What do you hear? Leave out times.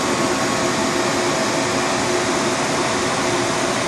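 Cooling fans of rack-mounted network switches, routers and servers running: a steady whir with a few faint steady tones in it.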